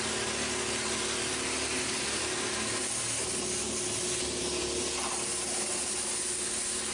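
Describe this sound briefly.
Electric knapsack sprayer spraying detergent water through its lance nozzle into a panel radiator's fins: a steady, loud hiss of spray over the even hum of the pump.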